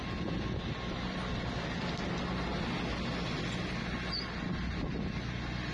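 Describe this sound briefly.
Diesel engine of a Komatsu D21P small crawler bulldozer running steadily with a low, even drone.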